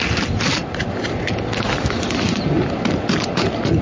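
Blue painter's tape being peeled off a freshly painted intake manifold lid and crumpled in the hand: irregular crackling with sharp snaps, several of the loudest near the end.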